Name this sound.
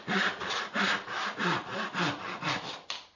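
hand saw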